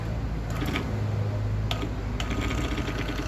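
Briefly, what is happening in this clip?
Washing machine motor running with a steady hum.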